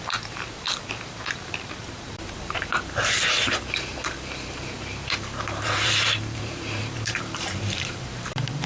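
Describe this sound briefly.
People biting into and chewing crisp fried pastries, heard up close: scattered sharp clicks of bites and mouth sounds.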